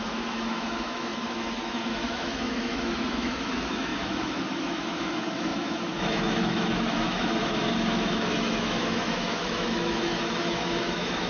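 iRobot Roomba i7+ robot vacuum running, a steady whir of its suction motor and brushes with a low hum, growing louder about six seconds in.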